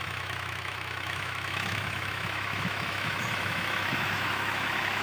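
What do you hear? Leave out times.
Tractor's diesel engine running steadily.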